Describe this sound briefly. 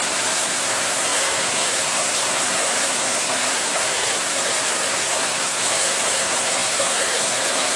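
Steady rushing of a river running high after heavy rain, its water spilling over a series of low weirs.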